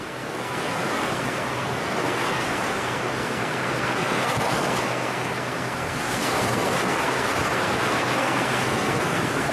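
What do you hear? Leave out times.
Ocean surf washing onto a shore: a continuous rushing hiss with several louder waves breaking and receding.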